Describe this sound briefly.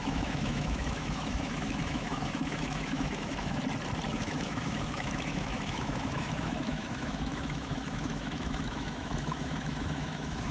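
Steady trickling and rushing of running water, like a small mountain stream.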